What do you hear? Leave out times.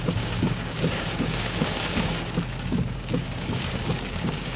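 Heavy wind-driven rain drumming on a car's roof and windows, heard from inside the cabin, swelling and easing in gusts.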